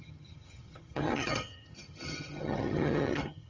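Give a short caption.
Cutlery and dishes clinking and knocking.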